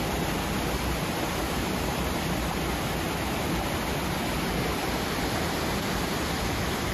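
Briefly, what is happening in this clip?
Mountain stream rushing over boulders and small cascades.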